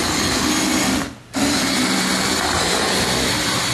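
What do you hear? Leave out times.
Small electric motors of a remote-controlled LEGO Technic tracked skid steer whirring as it drives, stopping and starting again several times with brief pauses.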